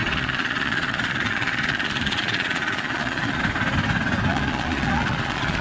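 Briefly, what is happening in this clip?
A miniature ride-on park railway train running on its track.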